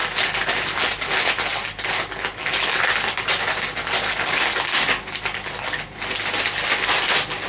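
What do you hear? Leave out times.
White mailing envelope rustling as it is pulled open by hand and a CD is drawn out.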